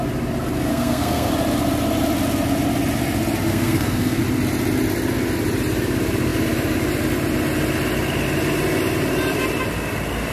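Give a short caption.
Road traffic on a hill climb: diesel trucks and cars driving past with their engines running.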